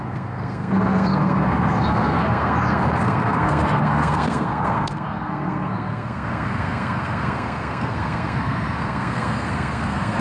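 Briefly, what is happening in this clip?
Steady outdoor background noise with a low engine hum, broken several times by sharp pops of a softball smacking into a catcher's mitt.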